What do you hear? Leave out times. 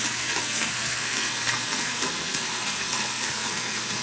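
Model trains running on a layout: a steady whirring rattle of small motors and wheels on the track.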